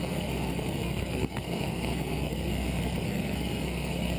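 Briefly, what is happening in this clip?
Steady drone of a light high-wing airplane's engine and propeller in cruise, with rushing air over it. The pitch and level stay unchanged throughout.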